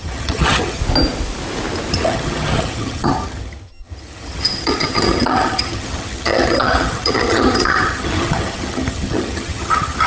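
Metal clinking and knocking as steel lathe chucks, a hex key and screws are handled on a cast-iron drill press table, some knocks leaving a short metallic ring.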